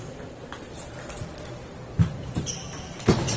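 Table tennis rally: the celluloid ball clicks sharply off the rubber-faced paddles and the table in quick alternation, about once or twice a second. The loudest, heavier hit comes about three seconds in, over the faint echo of a large hall.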